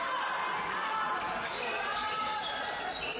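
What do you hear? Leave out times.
A handball bouncing and being passed on a sports hall floor during play, with players shouting and calling, echoing in the hall.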